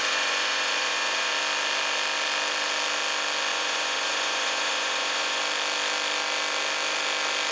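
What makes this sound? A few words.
air compressor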